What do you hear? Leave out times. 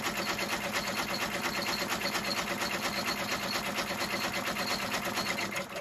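Computerised embroidery machine stitching at a fast, steady rate.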